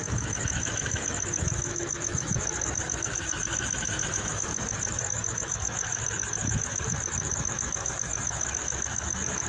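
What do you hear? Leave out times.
Night insect chorus: a steady, high-pitched, rapidly pulsing trill, with a low rumble underneath that swells and fades.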